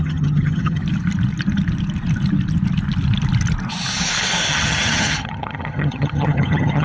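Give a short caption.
A scuba diver breathing through a regulator, heard underwater.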